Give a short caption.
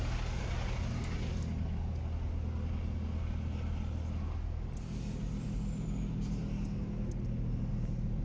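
An engine idling steadily.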